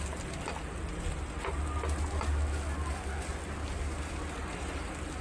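Garlic fried rice sizzling in a nonstick pan as it is stirred with a spatula, with a few sharp clicks of the spatula against the pan between about a half and two and a half seconds in.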